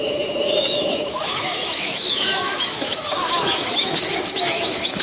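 Small wild birds chirping and twittering, many short high calls overlapping one another.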